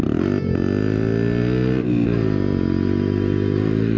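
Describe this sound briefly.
Yamaha Badger 80 ATV's small four-stroke single-cylinder engine revving as it is ridden.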